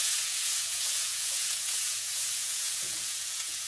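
Diced red and yellow bell peppers sizzling in olive oil in a frying pan as they sauté and brown: a steady hiss.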